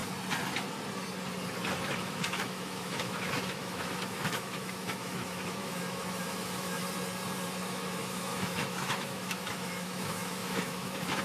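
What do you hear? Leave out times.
Hyundai crawler excavator's diesel engine running steadily under load as its bucket digs into a rocky slope. Scattered knocks and clatter of rock and stones come through at irregular moments.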